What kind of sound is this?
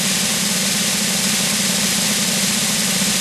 18 Long Drum Roll
A 60-second long drum roll, taken by Bobby Morganstein Productions. Take the plunge.
Sound ID is: 564206
Drum-Roll, drum, Bobby, 564206, drums, long, kick, 60-second, percussion, roll, snare, Morganstein